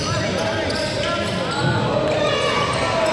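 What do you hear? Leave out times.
A basketball being dribbled on a hardwood gym floor, with players' and spectators' voices echoing in a large gym.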